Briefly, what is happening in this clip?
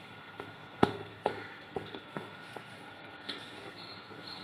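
A metal spoon scooping cooked rice in a rice cooker's non-stick inner pot, with irregular scrapes and clicks of spoon against pot.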